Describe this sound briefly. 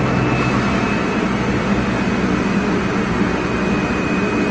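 EF65 electric locomotive with its equipment running: a steady low mechanical hum under an airy rush, with a faint high-pitched whine.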